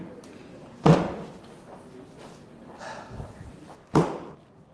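Two sharp thuds about three seconds apart, each dying away quickly in a small room, with a faint shuffle between them.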